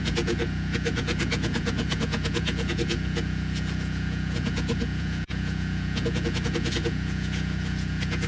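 Claw hammer knocking out the saw-kerfed wafers of wood from a notch in a timber beam: rapid repeated knocks and wood chips breaking off, with a brief gap about halfway through. A steady low engine hum runs underneath.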